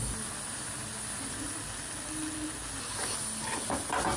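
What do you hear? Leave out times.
Food sizzling in hot oil in a metal kadai.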